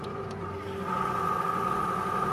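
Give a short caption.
Mercury 85 hp outboard motor running steadily as the speedboat moves under way.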